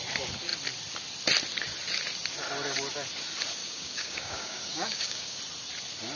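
Footsteps on a dirt path with scattered light clicks and rustles, and one sharp click about one and a half seconds in, the loudest sound here. Faint voices talk briefly in the background.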